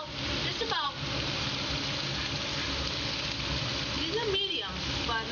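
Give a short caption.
Meatballs frying in oil in a skillet: a steady sizzle.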